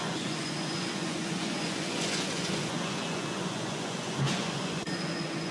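Rotary hearth furnace running: a steady industrial noise with a low hum. A single short knock about four and a half seconds in.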